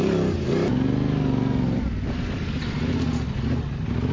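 Yamaha Ténéré adventure motorcycle's engine running as it is ridden slowly over a rocky trail. Its note shifts a little with the throttle and eases off briefly about halfway through.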